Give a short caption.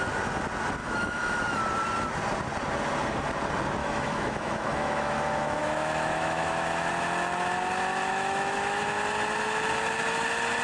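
Car engine under load on a race track, its pitch climbing steadily.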